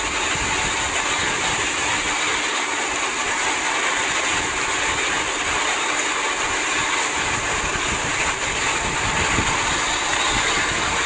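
Rough sea rushing and breaking white along a fishing boat's hull, with wind buffeting the microphone and the low drone of the boat's engine underneath, all steady and loud.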